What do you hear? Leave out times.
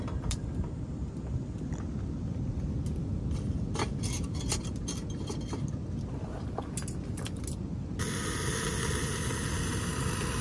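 Metal clinks and clanks as a cast iron pot is handled with a wire lid lifter and set on a wire grill grate over a small wood-burning stove, over a steady low rumble.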